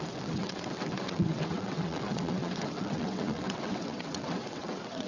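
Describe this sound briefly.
Steady rain falling.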